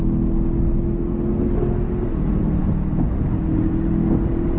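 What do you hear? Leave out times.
BMW E92 M3's V8 running hard at track speed, heard from inside the cabin over a steady rush of wind and road noise.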